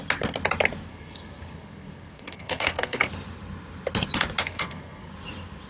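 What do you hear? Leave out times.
Typing on a computer keyboard, in four short runs of keystrokes with pauses between.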